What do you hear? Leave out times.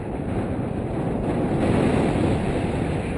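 Wind rushing over the microphone of a pole-mounted camera in paraglider flight.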